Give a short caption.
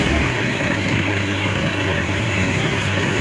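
Tractor's diesel engine running steadily, heard from inside the cab.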